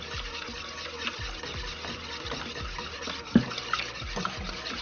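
A whisk stirring a thick dressing in a bowl, with soft wet clicks and one louder knock about three and a half seconds in.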